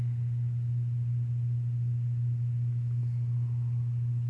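A steady low electrical hum: one unchanging low tone with a fainter one an octave above it.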